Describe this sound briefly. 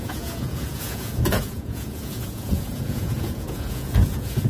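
Hands pressing and patting oiled msemen dough on a stainless steel worktop, with a handful of sharp knocks and taps spread through, over a steady background hiss.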